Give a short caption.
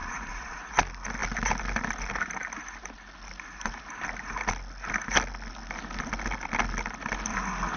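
Mountain bike rolling fast down a dirt trail: wind rumble on the microphone and tyre noise on the dirt, with frequent sharp clicks and rattles as the bike jolts over bumps.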